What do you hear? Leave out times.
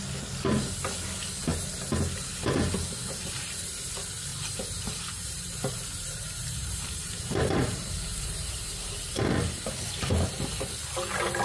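Tap water running into a steel basin in a sink as petals in a wicker basket are rinsed, with several sharp knocks of the basket against the basin.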